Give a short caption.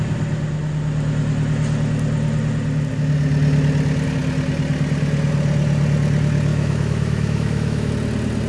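Volkswagen T4 Transporter pickup's engine idling steadily.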